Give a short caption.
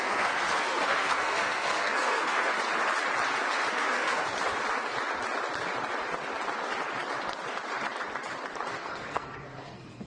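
Large audience applauding steadily, a dense wash of many hands clapping.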